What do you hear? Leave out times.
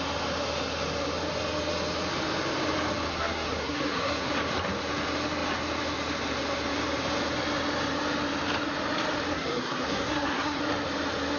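CAT 320C hydraulic excavator's diesel engine running steadily under digging load, with a constant humming tone over the rumble.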